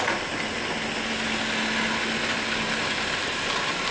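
HO scale model train rolling along the track: a steady hiss with a faint motor hum for the first few seconds, and a few sharp clicks right at the start.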